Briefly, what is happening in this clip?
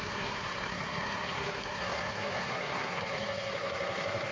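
Caterpillar 3126B six-cylinder turbo diesel of a Sterling LT7501 dump truck idling steadily, heard close up at the open engine bay. The seller lists the engine as running rough.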